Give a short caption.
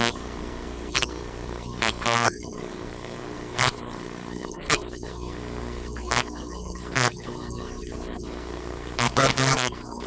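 Speech in short, harsh-sounding bursts that are hard to make out, over a steady electrical hum.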